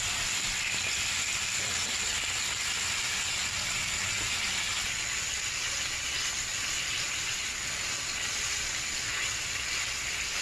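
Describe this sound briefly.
T-bone steaks sizzling steadily on a hot ridged grill pan.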